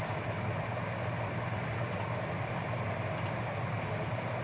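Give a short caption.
Steady low hum of background room tone, with a few faint ticks.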